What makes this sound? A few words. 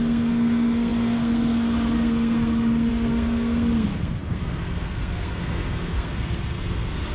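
motorcycle engine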